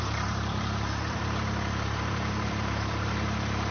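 Swaraj 744 FE tractor's three-cylinder diesel engine running loud and steady at about 1500 rpm, with the PTO engaged in its 540 speed.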